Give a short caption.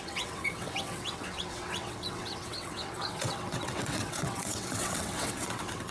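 Newly hatched chick peeping.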